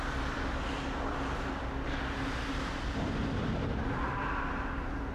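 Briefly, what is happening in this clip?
Ice-rink game sound.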